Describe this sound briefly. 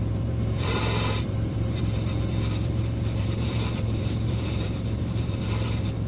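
Steady low hum of the semi truck's diesel engine idling, heard inside the cab.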